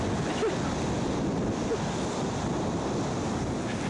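Ocean surf washing, with wind rushing on the microphone in a steady noise.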